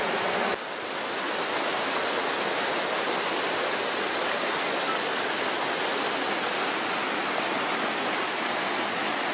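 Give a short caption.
Steady rush of a stream cascading over rocks.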